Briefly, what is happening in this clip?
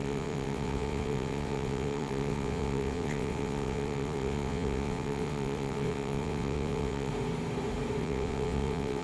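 Steady mechanical hum of a running household machine, with a few faint light clicks.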